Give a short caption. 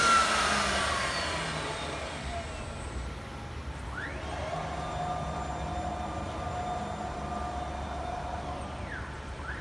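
CNC wood router's spindle running at speed with a steady high whine while the bit cuts the board.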